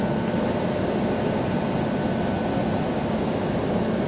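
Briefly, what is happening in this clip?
A WAP7 electric locomotive standing with its cooling blowers and auxiliaries running: a steady whirring drone with a faint constant whine.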